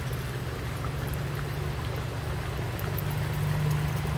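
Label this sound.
traffic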